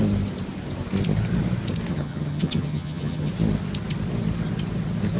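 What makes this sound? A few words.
hummingbird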